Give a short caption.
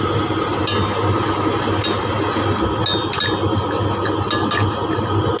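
A utensil stirring liquid in a stainless steel saucepan, clinking sharply against the metal pan about a dozen times at uneven intervals, over a steady low hum. The pan holds milk and melted butter heating toward a boil.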